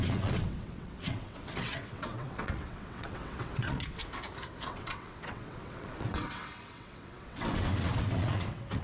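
Scrap metal being pulled off a loaded trailer and handled: a run of separate metal clanks and knocks, with a louder stretch of clattering near the end.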